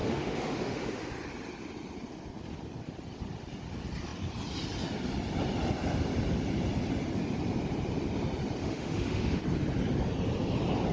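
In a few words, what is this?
ocean waves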